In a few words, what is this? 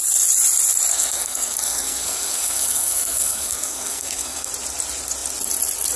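frying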